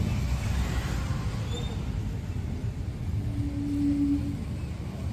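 Ambulance van driving slowly past, its engine and tyres making a steady low rumble. A single steady tone sounds for about a second a little past the middle.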